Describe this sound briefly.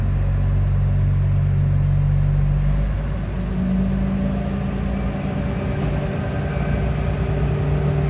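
Kyoto Tango Railway KTR300 diesel railcar idling, with two short hisses of released air.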